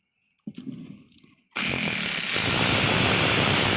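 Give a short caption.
Freshly greased 5 kg electric demolition hammer test-run after servicing: a few light handling knocks.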